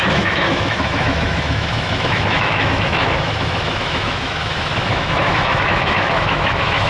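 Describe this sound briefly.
Crawler dozer running and working through brush and debris.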